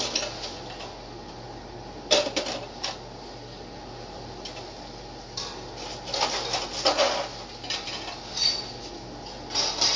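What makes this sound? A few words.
dishes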